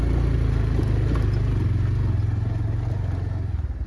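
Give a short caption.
Diesel engine of a backhoe loader running with a steady low rumble.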